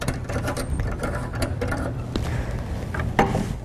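Small metallic clicks and ticks of a bathroom faucet's brass valve hardware being worked loose and handled by hand, with two sharper clicks near the end.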